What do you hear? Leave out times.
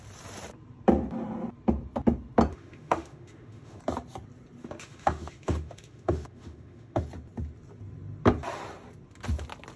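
Packaged groceries being set down on pantry shelves: plastic snack bags crinkling and rustling, with a run of short knocks and taps as packets, cups and bags are placed on the shelf.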